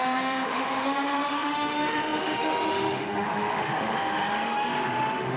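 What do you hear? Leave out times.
A classic car's engine under hard acceleration.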